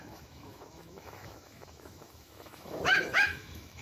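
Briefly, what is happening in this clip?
Pomeranians barking.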